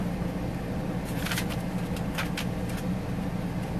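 Paper pages of a handmade journal being handled and turned: a few short, crisp rustles starting a little over a second in, over a steady low hum.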